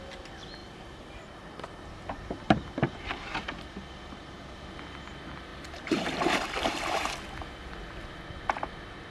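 Water sloshing with scattered knocks, and a louder rush of noise lasting about a second, about six seconds in.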